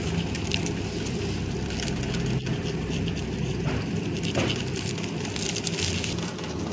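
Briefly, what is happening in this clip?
A serrated tracing wheel rolling over a paper pattern laid on fabric, making a continuous crackling rasp with scattered sharper clicks over a low steady hum.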